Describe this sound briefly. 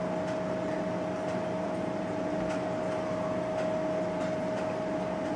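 Steady room tone: an even hiss with a constant mid-pitched hum running unchanged.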